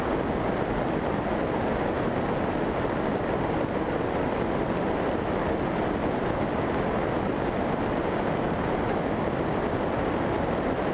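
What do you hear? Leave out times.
Steady rush of airflow and propeller noise from the onboard camera of a Skyshadow S800 FPV flying wing in cruising flight, even and unbroken throughout.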